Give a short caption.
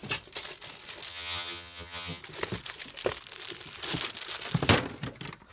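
Rummaging through dresser drawers: irregular rustling and crinkling of papers and small objects.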